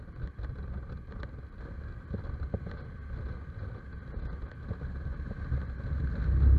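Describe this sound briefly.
Motorcycle engine running steadily on the move, heard from the rider's seat, with wind rushing over the microphone.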